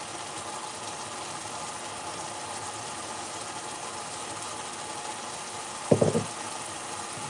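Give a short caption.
Curry sauce with chunks of chicken sizzling and bubbling in a frying pan over a gas burner turned up to full, a steady hiss as the sauce reduces.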